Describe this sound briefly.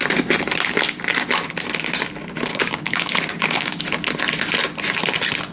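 Clear plastic snack bag crinkling and crackling as it is handled and cut open with scissors, with many irregular clicks.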